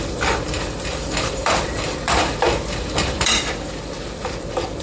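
Metal kitchen utensils clinking against cookware: about five sharp clinks, each with a short ring, the loudest about three and a half seconds in.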